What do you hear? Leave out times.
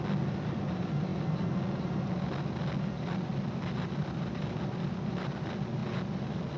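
Aircraft engines droning in the sky: a steady hum of several tones that slowly fades and drifts slightly lower in pitch as the plane moves away.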